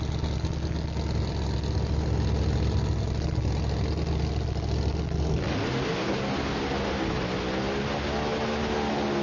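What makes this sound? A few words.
drag car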